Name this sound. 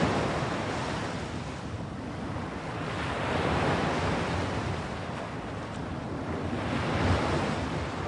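waves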